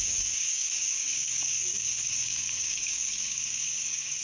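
Marinated chicken pieces frying in hot coconut oil: a steady sizzling hiss with a few faint crackles, slowly dying down.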